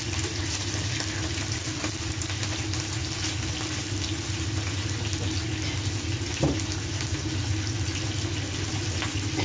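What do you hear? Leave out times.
Grouper head pieces sizzling in hot oil in a frying pan, a steady hiss dotted with fine crackles, over a low hum.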